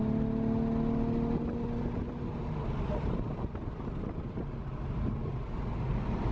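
Car engine and tyre noise heard from inside the cabin while driving fast. Right at the start the engine note jumps to a higher pitch and holds steady for a couple of seconds, then eases into a rough, steady rumble.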